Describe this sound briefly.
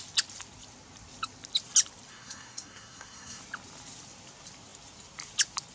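Short, high-pitched animal squeaks and chirps, about a dozen in irregular clusters, over a steady outdoor background.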